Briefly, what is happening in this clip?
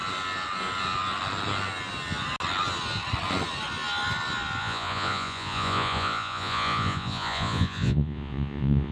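Handheld angle grinder with an abrasive disc grinding excess weld metal off a steel railway switch tongue rail: a steady, high whine that wavers as the disc is pressed into the rail.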